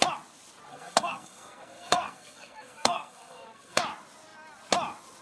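Iron wok clanking about once a second, six times, as fried rice is tossed high and caught over a gas burner; each clank rings briefly.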